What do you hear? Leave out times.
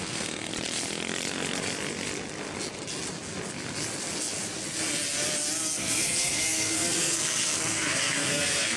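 Several Yamaha Banshee quads, with 350 cc two-stroke twin engines, revving hard and running as they race across sand, the engine pitch rising and falling as they accelerate and pass.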